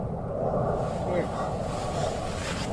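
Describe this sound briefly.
Steady wind buffeting the microphone, a continuous low rumble outdoors.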